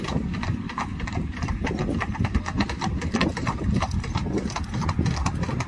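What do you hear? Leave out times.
Hooves of a pair of Friesian horses trotting on asphalt, a steady, fast clip-clop.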